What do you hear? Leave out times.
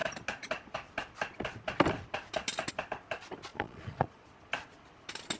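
Metal pipe clamps being loosened and taken off a glued-up wooden panel: a rapid run of metallic clicks and clanks.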